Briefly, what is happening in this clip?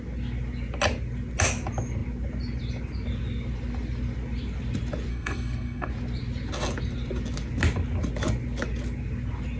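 Scattered clicks and light knocks of a roller skate's wheels and axle parts being handled as the wheels are changed.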